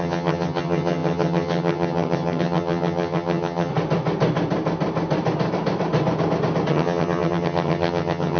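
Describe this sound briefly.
CNY E900 computerized embroidery machine stitching a design: the needle runs at a rapid, even rhythm over a steady motor hum.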